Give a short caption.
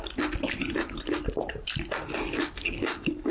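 Close-miked eating: wet chewing of octopus and chewy jjolmyeon noodles from a spicy hot pot, a steady run of small smacks and clicks.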